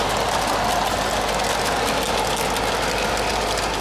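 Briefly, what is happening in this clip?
Electric model train running on its track: a steady rolling rumble of the wheels and motor, dotted with many small clicks.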